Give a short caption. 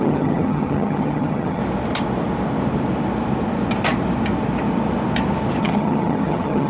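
Steady running noise of a W7 series Hokuriku Shinkansen heard inside the passenger car.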